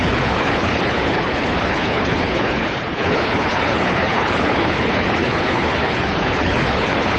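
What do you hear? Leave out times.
Large waterfall, heavy falling water making a loud, steady rushing noise with a few brief dips in level.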